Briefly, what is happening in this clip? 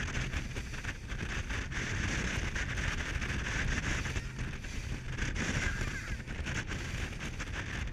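A RIB boat's engine running steadily at cruising speed, with wind buffeting the microphone and water rushing along the hull.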